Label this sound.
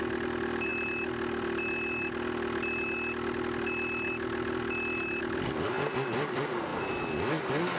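snowmobile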